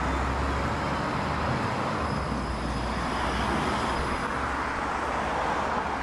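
Electric tram pulling into a stop and rolling alongside, mixed with steady road traffic. A faint high whine fades out about four and a half seconds in.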